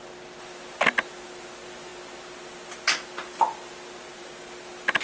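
Short, quiet clicks and taps of a liquid concealer tube and its doe-foot applicator wand being handled: a pair about a second in, two more a couple of seconds later, and a quick cluster near the end, over a faint steady hum.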